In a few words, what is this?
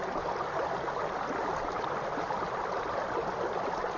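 river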